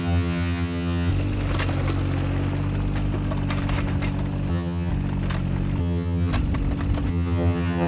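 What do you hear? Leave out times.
Mini excavator's diesel engine running steadily as the machine comes down the loading ramps off a truck.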